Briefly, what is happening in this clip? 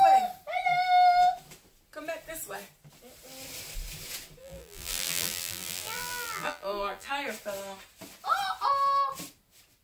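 A young child's high-pitched, wordless vocalizing: several drawn-out calls and squeals, in two spells, with a brief rustle in between.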